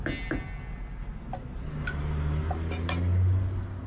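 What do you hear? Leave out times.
Electric blender puréeing spinach leaves with milk. Handling clicks and knocks come first.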